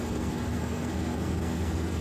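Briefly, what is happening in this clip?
Bus's diesel engine running under way, heard from inside the driver's cabin as a loud, steady low drone with road noise.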